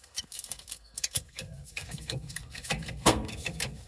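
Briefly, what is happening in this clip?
Scattered metallic clinks, knocks and handling noise from hand work fitting a wheel onto a mobile home axle.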